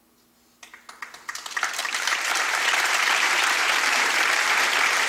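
Audience applauding: scattered claps starting about half a second in swell into full, steady applause within another second.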